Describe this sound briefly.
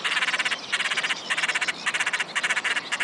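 Great crested grebes calling while mating on their floating nest.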